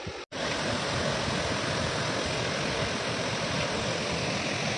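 Monsoon-swollen waterfall in heavy, muddy flood flow, rushing as a loud, steady noise. The sound drops out briefly about half a second in and comes back louder and fuller.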